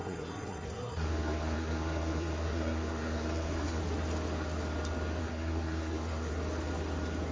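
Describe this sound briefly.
Grimme potato harvester running while lifting, a steady low drone with the continuous clatter of its webs and separators carrying soil and potatoes.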